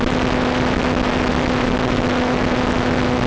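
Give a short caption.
Electric motor and propeller of a Volantex Ranger EX R/C plane droning steadily under a constant hiss, heard over the plane's video downlink.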